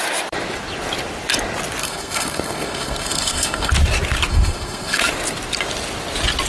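Split firewood sticks being gathered and laid down, with a few sharp knocks of wood on wood and some dull thumps over light handling noise.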